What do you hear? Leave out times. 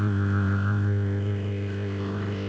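Portable thermal fogger's pulse-jet engine running steadily while it blows out insecticide fog: a loud, even buzzing drone built on a strong low hum, with a hiss over it.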